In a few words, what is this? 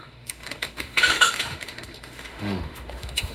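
eating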